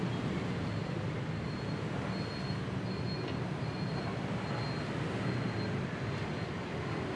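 Steady rumble of street traffic, with no distinct knocks or cuts standing out.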